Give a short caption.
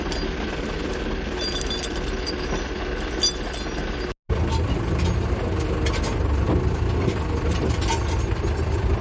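Zetor 4011 tractor's four-cylinder diesel engine running steadily.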